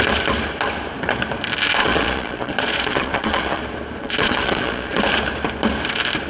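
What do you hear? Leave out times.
Many fireworks going off at once.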